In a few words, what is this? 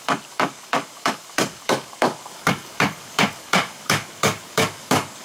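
hammer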